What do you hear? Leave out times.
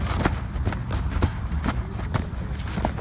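A baseball catcher's feet and gear scuffing and knocking on a dirt infield as he shuffles and drops to block ball after ball.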